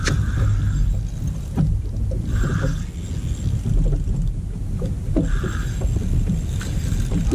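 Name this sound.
fishing reel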